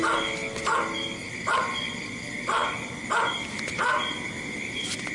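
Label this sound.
dog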